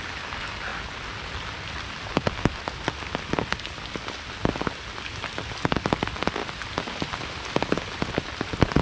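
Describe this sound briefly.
Steady monsoon rain falling.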